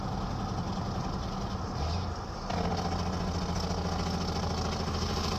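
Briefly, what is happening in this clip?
Straight-piped Caterpillar C10 diesel of a Peterbilt truck cruising at highway speed.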